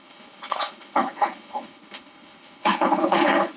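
Small porcelain tea cups knocking and clinking as they are handled and set down on a bamboo tea tray: a few light knocks about half a second in, then a louder, quick clatter near the end.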